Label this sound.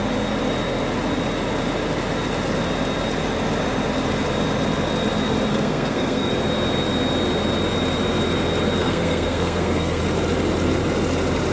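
boat engine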